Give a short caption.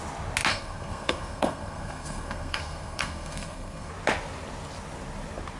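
Light, sharp clicks and taps from an iPhone 13 being handled in gloved hands.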